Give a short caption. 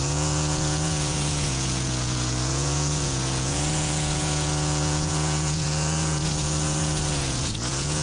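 Stihl FS 91 R string trimmer's small 4-MIX engine running at high revs while its line head cuts through thick overgrown weeds.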